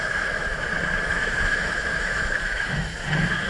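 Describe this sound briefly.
Steady rush of wind over the camera and the hiss of sliding on packed snow during a fast downhill run, with a few short knocks from bumps in the slope.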